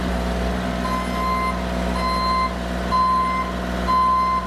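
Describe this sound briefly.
Bobcat E35 mini excavator's diesel engine running under load as the machine tracks slowly forward.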